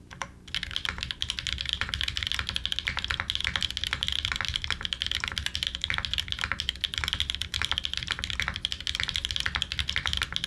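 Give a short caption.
Fast, continuous typing on a custom 60% mechanical keyboard with lubed Novelkeys Nolives linear switches, an aluminum plate and GMK keycaps.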